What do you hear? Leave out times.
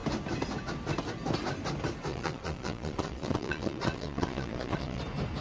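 Sierra Railway steam locomotive No. 28 and its train rolling past close by, with a dense rapid clicking and clanking of wheels over the rail joints.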